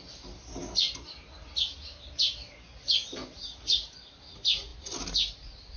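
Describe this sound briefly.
Barn swallows chirping at the nest.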